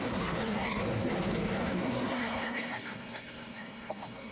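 Sea waves breaking and washing up over the sand at the water's edge. The surge is loudest over the first two seconds, then eases off as the water draws back.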